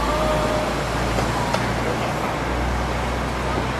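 City road traffic: a steady low rumble of passing cars and buses, with a single sharp click a little under two seconds in.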